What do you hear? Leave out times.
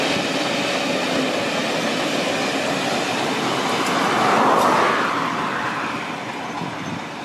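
Passenger train hauled by Class 57 diesel locomotives running past: coach wheels rolling over the rails with a steady rumble.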